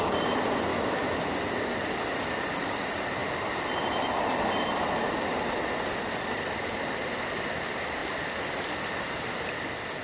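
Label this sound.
cricket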